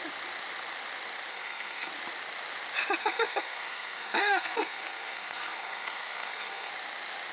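A woman's voice without words: a quick run of short laugh-like bursts about two and a half seconds in, then a single rising-and-falling cry a second later, over a steady hiss.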